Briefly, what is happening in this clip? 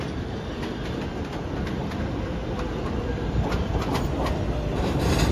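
R188 subway train running on the 7 line: a steady rumble with wheels clacking over rail joints.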